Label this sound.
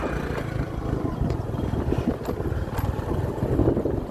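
motorcycle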